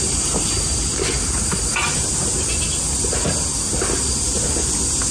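Steady high-pitched drone of insects, with a few faint, scattered clicks and knocks.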